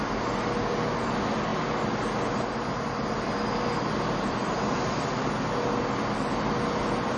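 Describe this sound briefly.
Diesel engines of Class 43 HST power cars running as the test train rolls slowly through the station, with a steady whine over the train noise.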